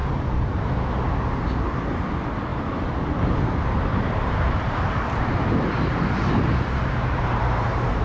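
Steady city road traffic: motor vehicles running past on a busy avenue, with a low engine hum that comes and goes.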